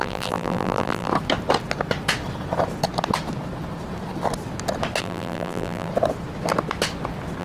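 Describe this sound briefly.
Scattered light clicks and taps of hand tools and small screws as a metal controller case is unscrewed by hand with a T-handle hex driver and a screwdriver, with screws set down on a wooden bench.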